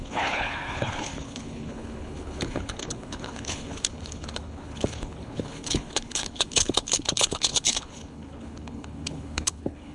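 Climbing and rigging hardware clinking and rattling as an arborist handles a rope and slings around a tree trunk, with a brief rustle about half a second in and a quick run of clicks and rattles between about five and a half and seven and a half seconds in.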